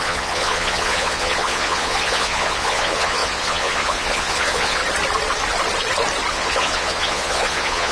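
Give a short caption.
Steady rush of falling and flowing water.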